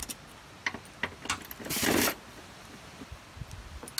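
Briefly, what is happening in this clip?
Scattered metal clicks and knocks from a wrench on bolts and from the Toyota Prius V's windshield wiper linkage being worked loose.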